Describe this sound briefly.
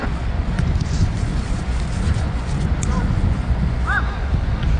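Footballs being kicked and caught in goalkeeper practice: scattered sharp thuds.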